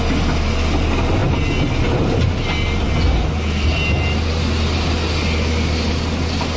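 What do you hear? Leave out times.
Tata Hitachi EX215LC crawler excavator's diesel engine running steadily under digging and loading work. Rocks clatter and knock several times, as the bucket digs into the loose rock pile and dumps its load into the steel tipper body.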